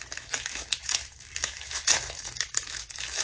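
Crinkling and rustling of a small wrapper or packet handled in gloved hands, in quick irregular crackles with a little tearing, as a syringe is unwrapped.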